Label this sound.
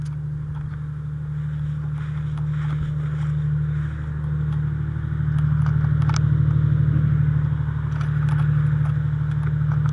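fire engine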